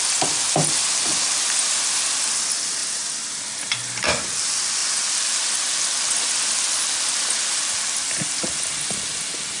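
Peanuts and garlic frying in oil in a skillet, a steady sizzle, the nuts browned and nearly done. A few knocks as the spatula strikes the pan, the sharpest about halfway through.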